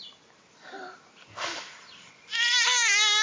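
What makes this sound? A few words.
baby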